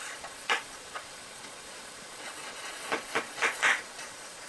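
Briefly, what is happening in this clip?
Kitchen knife cutting raw chicken breast into bite-size pieces on a cutting board: irregular sharp taps and clicks as the blade meets the board and the pieces are pushed aside, a few of them much louder than the rest.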